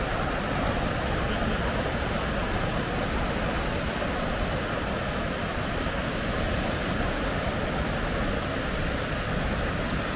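Sea surf washing against a rocky shore, with wind, making a steady rushing noise.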